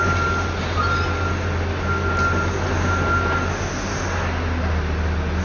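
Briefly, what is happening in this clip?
Dump truck's engine running steadily with its dump body held raised to tip the load.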